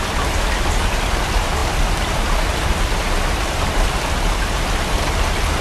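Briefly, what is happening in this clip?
Steady rain falling, an even hiss with a low rumble beneath it.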